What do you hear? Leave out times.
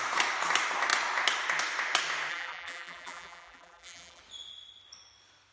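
Table tennis rallies.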